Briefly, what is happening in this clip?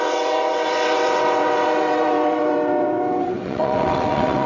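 Multi-note air horn of a GE C40-8 (Dash 8-40C) diesel locomotive blowing three long blasts.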